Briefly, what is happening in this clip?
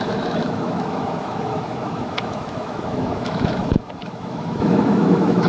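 RMC wooden roller coaster train running along its steel-topped wooden track at a distance, a steady rumbling noise.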